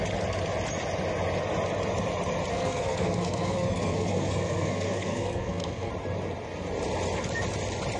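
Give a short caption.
A heavy machine's diesel engine running steadily under a loud, rushing roar of wind and burning fire whirl.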